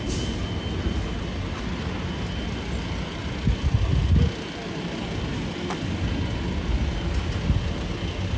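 Fire engines' diesel engines idling, a steady low rumble with a faint steady high tone over it. A short cluster of loud low thumps comes about three and a half seconds in.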